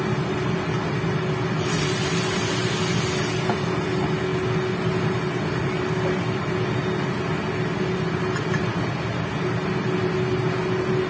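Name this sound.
induction cooker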